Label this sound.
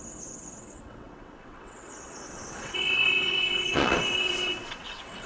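car crash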